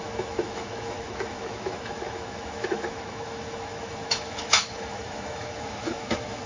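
A few light clicks and clinks of kitchen containers and utensils being handled, the sharpest about five seconds in, over a steady hum with a faint constant tone.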